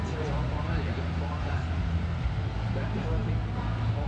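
A wave breaking in a wave pool, heard as an even wash over a steady low rumble, with indistinct voices underneath.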